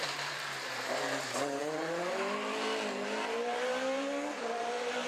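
Opel Kadett C Coupé rally car's engine pulling hard out of a corner. The revs climb steadily from about one and a half seconds in, drop at a gear change about four and a half seconds in, then climb again.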